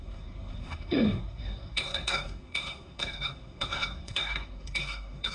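Metal spoon and fork clinking and scraping on a ceramic plate, about two sharp clinks a second, starting about two seconds in. Before that, a short falling hum about a second in.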